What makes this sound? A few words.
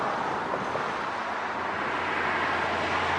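traffic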